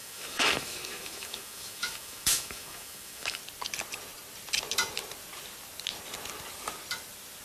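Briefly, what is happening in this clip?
Steel crimping pliers being worked and handled while a non-insulated terminal is crimped onto a wire.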